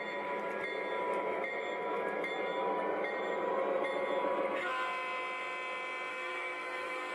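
O gauge model diesel locomotive moving slowly while shoving hopper cars along three-rail track. Its onboard speaker plays diesel engine sound, mixed with the rumble of wheels on the rails. About four and a half seconds in, the sound changes to a slightly quieter, steadier hum.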